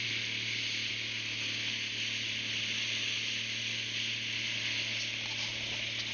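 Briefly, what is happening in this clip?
Motorboat engine running steadily at cruising speed, a constant drone, with the rushing hiss of the wake and wind over it.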